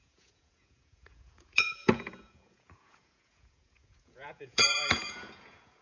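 Thrown horseshoes striking a steel stake: two ringing metallic clangs about one and a half seconds in, then a louder ringing clang about four and a half seconds in.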